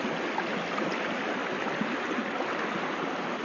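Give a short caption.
Shallow river running over a sandy, stony bed: faint, steady sound of flowing water.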